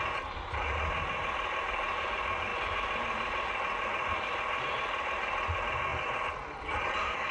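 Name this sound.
hydraulic pump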